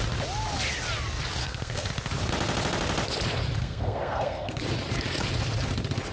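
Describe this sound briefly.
War-film gunfire: machine-gun bursts and scattered shots.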